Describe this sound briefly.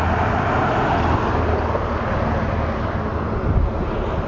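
Steady roadside noise of passing traffic and rushing air, with a low rumble underneath.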